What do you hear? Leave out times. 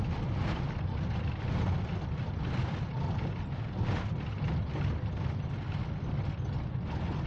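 Minibus running along a rural road, heard from inside the passenger cabin: a loud, steady low rumble of engine and road noise with frequent short knocks and rattles.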